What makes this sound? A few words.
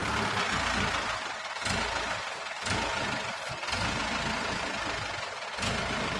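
truck engine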